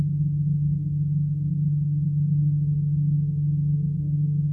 Old Concrete Rd, Penrith, UK - Wind in wires
Wind in electricity wires. recorded with 2x hydrophones